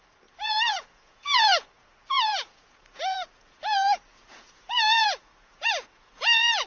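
Giant panda calling: a series of about nine short, high-pitched calls, roughly one every second, each holding its pitch and then dropping away at the end.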